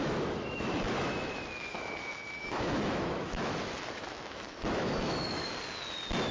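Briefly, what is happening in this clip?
Fireworks fired close by.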